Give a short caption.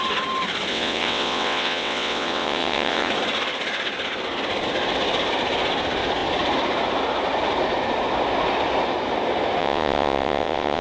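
Peppercorn A1 Pacific steam locomotive 60163 Tornado passing at speed with a long train of coaches.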